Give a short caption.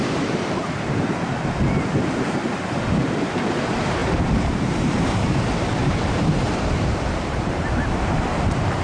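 Wind buffeting the microphone over surf washing onto the shore.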